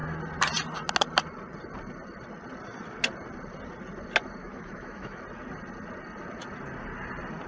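Steady road and engine noise inside a moving car's cabin, with a quick run of sharp clicks about half a second in and a few single clicks later.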